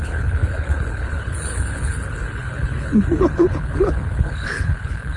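Wind rumbling on the microphone at the shoreline, with a faint steady high hum over it. About three seconds in, a brief run of short pitched calls sounds.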